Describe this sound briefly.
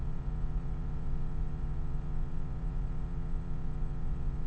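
Steady electrical mains hum from the sound system: a constant low buzz with many overtones.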